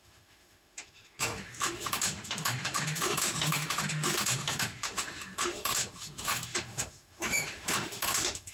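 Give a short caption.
Industrial leather sewing machine stitching thick leather with bonded nylon thread: rapid, even needle ticking over the motor's hum in two runs.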